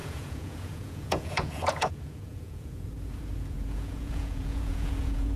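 Four sharp clicks in quick succession, then a steady low hum over a deep rumble that slowly grows louder.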